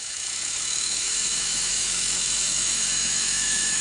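Salvaged washing-machine universal motor running unloaded on an 18 V cordless drill battery. It spins up from a standstill over about a second, then runs at a steady speed with a high, even whirring hiss.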